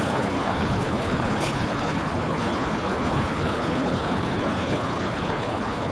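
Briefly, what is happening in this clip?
Steady road traffic and city street noise, a continuous even hiss and rumble.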